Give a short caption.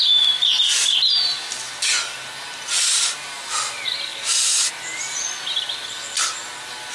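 Birds singing and chirping in short twittering phrases scattered through.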